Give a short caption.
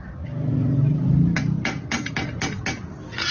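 Light metallic clicks and clinks as a greased ball bearing is pressed into the steel head tube of a motorcycle frame and the frame is handled.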